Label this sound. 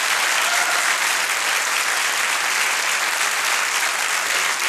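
audience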